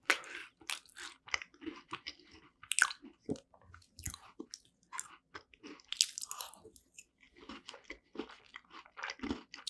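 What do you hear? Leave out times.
Close-miked chewing and crunching of a strawberry rare cheese tart with a crumbly pastry shell: many short, irregular crackles and wet mouth sounds between forkfuls.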